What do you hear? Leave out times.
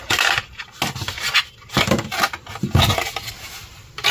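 Handling noise.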